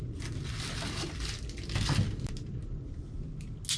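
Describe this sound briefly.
Plastic bags of small parts crinkling and rustling as they are handled and pulled out of moulded styrofoam packing, with many scattered sharp crackles and light knocks.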